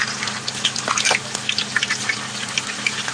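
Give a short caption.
Hot oil sizzling and crackling in a wok as semolina balls are added to deep-fry.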